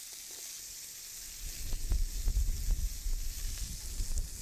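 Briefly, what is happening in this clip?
Meat sizzling on a grill plate over a wood campfire, a steady high frying hiss.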